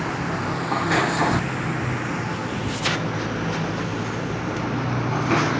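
Diesel engines of demolition excavators running steadily at a work site, with a few short noisy bursts and a sharp click about three seconds in.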